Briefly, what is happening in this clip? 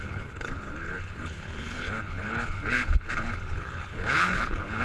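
KTM 200 EXC two-stroke single-cylinder engine revving up and down under riding, with heavy wind rumble on a helmet-mounted camera.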